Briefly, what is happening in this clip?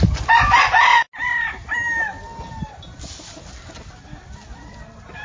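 Gamefowl roosters and hens calling.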